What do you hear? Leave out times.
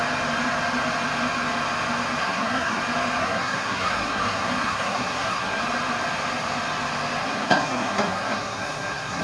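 Fridge-liner vacuum forming machine at work: a low steady hum.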